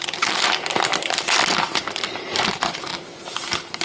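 Foil wrapper of a Panini Rookie Anthology hockey card pack being torn open and crinkling, loudest in the first couple of seconds. It gives way to fainter rustles and clicks as the cards are slid out of the pack.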